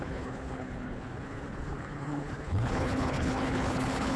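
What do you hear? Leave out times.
Electric motor and propeller of an E-flite Corsair RC plane, heard through a camera mounted on the plane: a steady motor whine under heavy wind rush.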